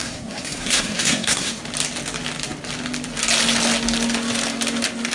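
Wrapping paper crinkling and tearing as a gift is unwrapped by hand, in irregular rustles that grow loudest a little past halfway.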